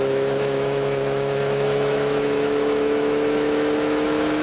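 Ford Escort RS Cosworth rally car's turbocharged four-cylinder engine heard from inside the cabin, held at steady high revs with its pitch rising slowly.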